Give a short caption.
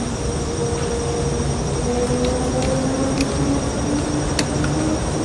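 Crickets trilling steadily in the background, with a faint low hum and a few soft clicks.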